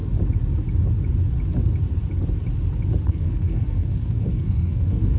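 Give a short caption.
Steady low rumble of a car driving on a wet road, heard from inside the cabin: engine and tyre noise.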